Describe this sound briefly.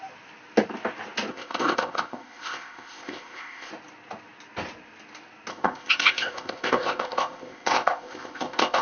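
A wooden fascia board being knocked and clamped into place under a bunk bed: a run of knocks, clicks and clatters as the board is handled and quick-grip bar clamps are tightened.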